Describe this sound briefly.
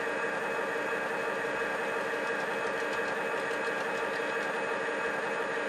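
Model diesel locomotive's engine sound running steadily at one unchanging pitch, a constant drone of several tones.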